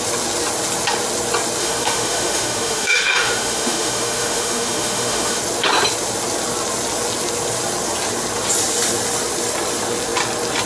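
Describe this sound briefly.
Tilapia and shrimp frying in a pan with a steady sizzle.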